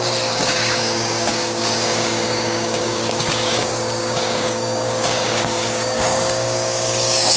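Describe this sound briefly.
Bissell CleanView vacuum running steadily, its crevice tool sucking over carpet, with a constant motor drone whose pitch wavers slightly now and then and scattered small clicks of picked-up grit.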